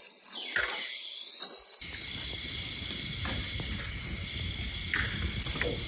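Steady high-pitched chirring of insects in the background, with a few faint ticks.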